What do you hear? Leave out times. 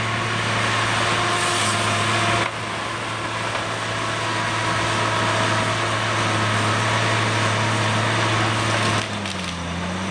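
Tigercat LH845C tracked harvester's diesel engine running steadily under load, its note dipping briefly a few times as the hydraulics take up load. Over it come bursts of wood cracking and splintering as the Logmax 9000 head grips and delimbs spruce stems.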